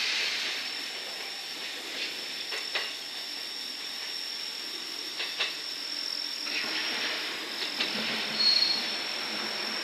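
A steady high insect trill, with a few faint clicks and the low running sound of a JR West 227 series two-car electric train moving slowly under a 25 km/h speed restriction. The train sound grows a little louder near the end.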